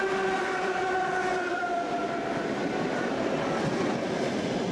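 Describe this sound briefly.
ET2M electric multiple unit running past and pulling away, a steady noise of wheels on the rails.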